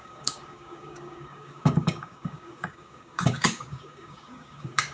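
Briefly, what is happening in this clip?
Aluminium drink can being handled and its ring-pull tab worked open with the fingers: a series of sharp clicks and light knocks.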